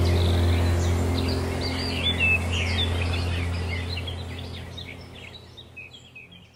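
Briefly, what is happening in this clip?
Small birds chirping and calling over a steady low drone.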